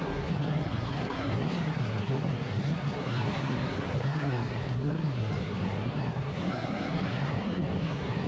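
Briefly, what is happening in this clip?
Racing jet ski engines running at speed, their note rising and falling as the riders throttle through a buoy turn, over wind buffeting the microphone and the wash of waves.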